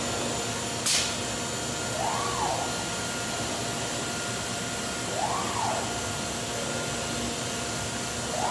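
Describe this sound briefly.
Busellato Jet C21 CNC router running with its drill head working.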